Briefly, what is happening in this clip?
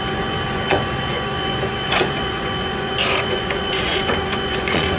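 A steady mechanical hum holding several fixed tones.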